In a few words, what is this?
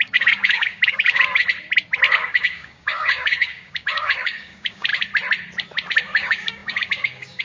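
quail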